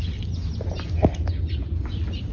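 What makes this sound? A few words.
birds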